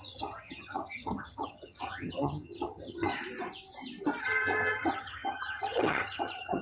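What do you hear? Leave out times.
Birds clucking and chirping on and off, a fowl-like clucking.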